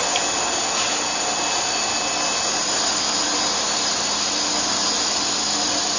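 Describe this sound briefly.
Horizontal flow-wrapping machine and its infeed conveyor running continuously, a steady mechanical drone with a strong high hiss that does not change.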